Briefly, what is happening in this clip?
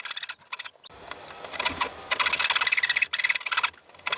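Hand saw cutting through the protruding end of a wooden breadboard end, trimming off its excess width: rasping back-and-forth strokes in runs, with short pauses between them.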